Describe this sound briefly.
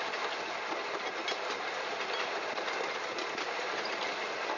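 1883 Hunslet narrow-gauge steam locomotive running along the line, heard from the tender just behind the footplate. A steady loud running noise is dotted with frequent small clicks and knocks from the wheels and track.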